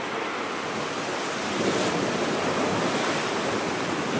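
Ocean surf: waves breaking in a steady wash, swelling a little louder about two seconds in.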